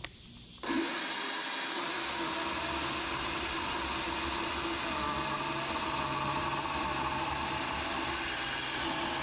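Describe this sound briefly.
DeWalt Flexvolt 60 V battery chainsaw running steadily as it cuts a slab from a small log in an Alaskan chainsaw mill.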